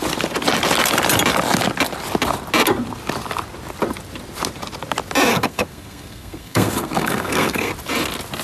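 Close, irregular rustling and scraping with many small clicks and crackles, like hands working through gear or vegetation. It goes quiet briefly about five and a half seconds in, then the rustling resumes.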